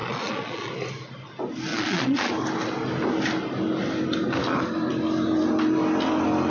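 Dishes and utensils knocking and clinking against a plastic plate while food is served, over a steady low hum that sets in a couple of seconds in and slowly grows louder.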